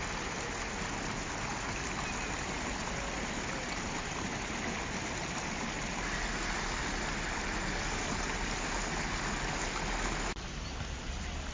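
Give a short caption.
Fountain jets splashing into a stone basin, a steady rush of falling water.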